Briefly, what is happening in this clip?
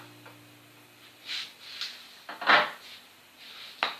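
A few short knocks and scrapes of a kitchen utensil against a bowl as tuna is put into it.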